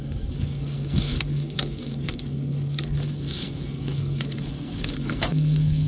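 Fillet knife cutting and scraping through a fish fillet on a plastic cutting board: a run of small clicks, taps and scrapes, with a thump at the start and a low steady hum underneath.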